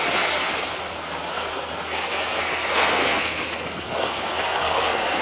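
Sea waves washing against rocks, the rushing noise swelling near the start and again about two and a half seconds in. A short light knock near the end.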